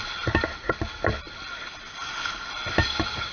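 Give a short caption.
Homemade aluminium RC jet boat's electric jet drive whining steadily, fading as the boat runs off into the distance. Several sharp knocks close to the microphone stand out above it.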